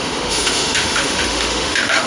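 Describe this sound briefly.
Gas wok burner running with a steady rush under a large wok, broken by a few sharp clicks of a metal spatula against the wok.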